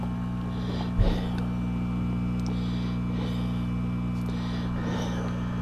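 Hot-air solder rework station's blower fan running with a steady low hum, just switched on.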